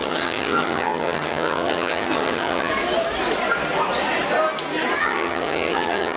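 A dog barking amid the steady chatter of a crowd of people.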